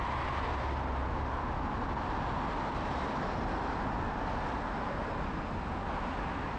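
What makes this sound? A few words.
traffic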